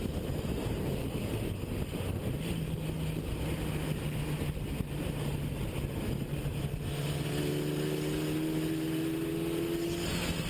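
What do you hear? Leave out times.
2005 Mitsubishi Evo 8 MR's turbocharged four-cylinder engine running hard on track, on E85 fuel.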